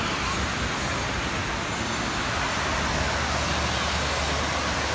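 Steady rushing outdoor noise of wind on the microphone and ocean surf, with a low rumble underneath.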